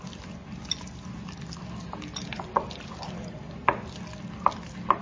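A hand squishes and mixes wet prawns with beaten egg and flour in a glass bowl, making soft squelching sounds. A few sharp clicks sound against the bowl through the mixing.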